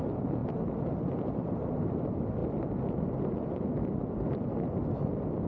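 Steady road and wind noise of a moving vehicle, with a few faint ticks.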